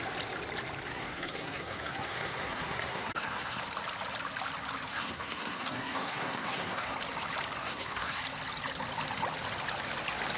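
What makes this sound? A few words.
creek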